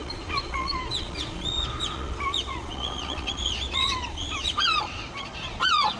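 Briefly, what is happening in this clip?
A gull calling.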